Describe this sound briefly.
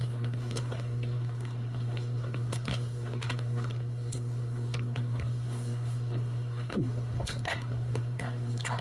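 Mouth sounds of a person sucking and chewing a mouthful of Warheads sour hard candies.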